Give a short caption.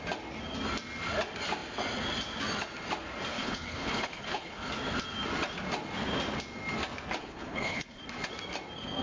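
Tea bag packing machine running, a fast, steady clatter of clicks and knocks from its moving mechanism.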